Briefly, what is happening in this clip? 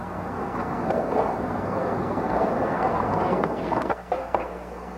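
Skateboard wheels rolling on pavement, picked up by an old camcorder microphone over a steady low electrical hum, with several sharp clacks where the sound suddenly drops or changes.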